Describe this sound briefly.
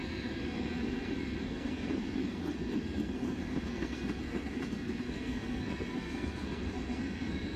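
Freight train of covered hopper cars passing close by: steady, loud rolling of steel wheels on the rails.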